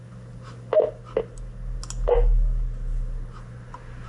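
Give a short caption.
Audio of a Xiegu G90 HF receiver tuned across the 30-metre band in LSB.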